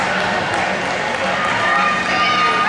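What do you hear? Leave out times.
Arena ambience: many people talking at a distance, with dull thuds of a gymnast's hands striking the pommel horse.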